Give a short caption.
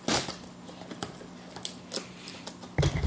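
Cardboard box being torn and pried open by hand.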